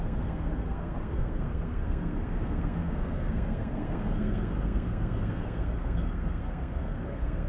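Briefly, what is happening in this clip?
Street traffic noise with a steady low rumble.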